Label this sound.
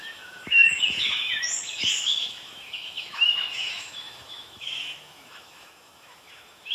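songbird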